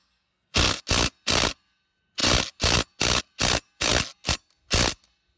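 Ridgid brushless cordless impact driver hammering in about a dozen short bursts, each about a quarter second, with brief pauses between, against a tractor wheel lug nut that does not break loose.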